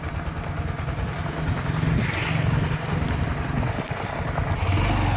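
Small two-wheeler engine running steadily at low speed, with wind noise on the microphone; it gets louder about four and a half seconds in.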